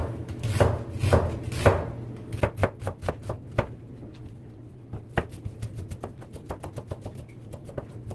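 Kitchen knife cutting a red onion on a thin plastic cutting board. A few louder slicing strokes about two a second, a quicker run of cuts about two and a half seconds in, then lighter, faster chopping taps.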